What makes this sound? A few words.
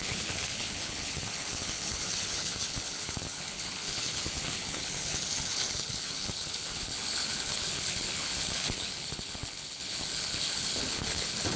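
welding arc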